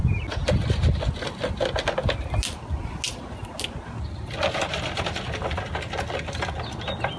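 Windfall apples and plums tumbling out of plastic buckets onto a mulch-covered garden bed: a few low thumps, two sharp clicks about two and a half seconds in, then a quick dense rattle of fruit knocking out of the bucket in the last few seconds.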